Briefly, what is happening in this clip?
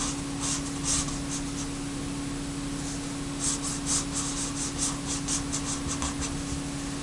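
Felt-tip pen scratching across paper in quick runs of short strokes, with short pauses between runs. A steady low hum lies underneath.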